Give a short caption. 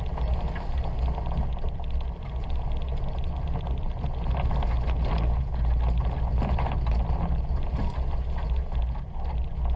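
Ford Fiesta 1.2 engine running hard under racing load, heard from inside the cabin as a steady low rumble with road and tyre noise, broken by frequent sharp clicks and knocks.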